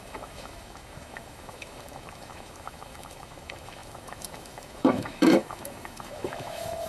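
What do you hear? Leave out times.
Fish curry being ladled from a steel pot into a small steel bowl: soft pouring and dripping of the thin gravy.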